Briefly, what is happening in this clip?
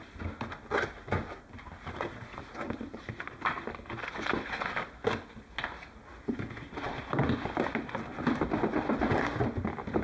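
Cardboard shipping box being opened and handled: flaps bending and cardboard scraping and rustling as the boxed speaker is worked out.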